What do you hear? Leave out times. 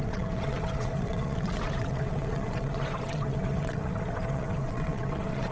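Boat engine running steadily at low speed, a constant low hum, with some light splashing of water.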